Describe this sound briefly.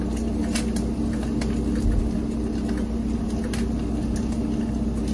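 An egg frying in oil in a pan.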